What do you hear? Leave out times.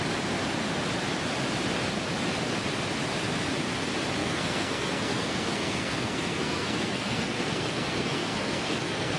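Waterfall pouring over a rock ledge close by: a loud, steady rush of white water.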